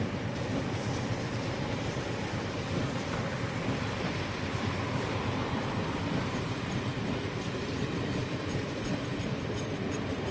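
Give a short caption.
Passenger carriages of a train passing close by: a steady rumble of steel wheels on the rails.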